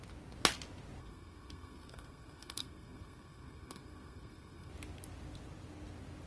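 Lego bricks clicking as they are handled and pressed together: one sharp snap about half a second in, a quick pair of clicks near three seconds, then a few fainter ticks.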